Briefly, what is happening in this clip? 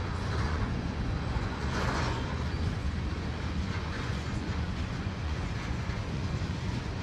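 Freight cars of a manifest train rolling past: tank cars, boxcars and flatcars, steel wheels clicking over the rail joints over a steady low rumble.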